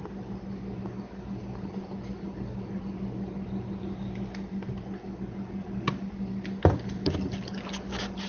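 Used cooking oil pouring slowly from a glass jar into a mesh strainer, over a steady low electrical hum. A few sharp knocks about six and a half seconds in and near the end as the jar is handled and set down on the counter.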